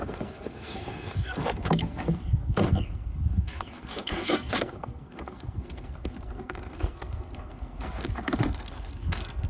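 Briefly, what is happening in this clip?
Unpacking handling noise: a cardboard box, foam packing insert and plastic-bagged parts scraped, rustled and knocked in irregular bursts, with scattered clicks.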